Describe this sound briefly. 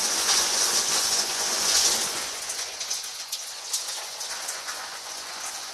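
Water spraying from a garden hose onto the vinyl floor of an empty inflatable paddling pool.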